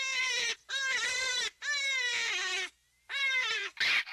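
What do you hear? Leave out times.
Recorded animal calls played back from a Johnny Stewart cassette game caller. A few clicks come first.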